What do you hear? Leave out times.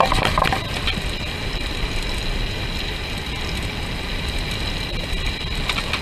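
Bicycle on a downhill run, rattling in bursts of quick clicks as it goes over bumps, with a faint steady high tone underneath.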